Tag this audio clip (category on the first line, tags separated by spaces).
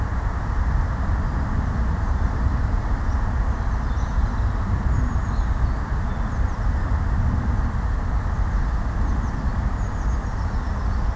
Soundscapes > Nature
phenological-recording raspberry-pi natural-soundscape alice-holt-forest field-recording nature meadow soundscape